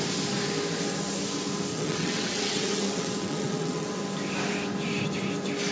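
Steady hiss of an automatic spray-painting machine, with a constant machine hum beneath it. Near the end the hiss breaks off briefly a few times.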